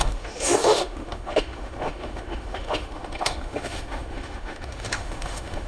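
Close-up eating sounds of a person biting and chewing a large piece of sauced squid: wet mouth smacks and clicks throughout, with one longer rasping sound about half a second in.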